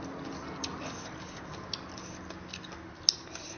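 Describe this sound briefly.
Close-up eating sounds: noodles and shredded green papaya salad slurped and chewed, with many small sharp clicks from chopsticks and mouth noises.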